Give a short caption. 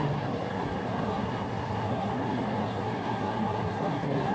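Truck engine and road noise heard from inside the cab as the truck rolls slowly across a parking lot: a steady drone.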